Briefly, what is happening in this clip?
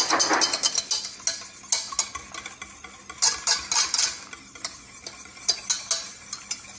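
Wire whisk beating egg yolks by hand in a stainless steel saucepan, its wires clicking and scraping rapidly against the metal pan.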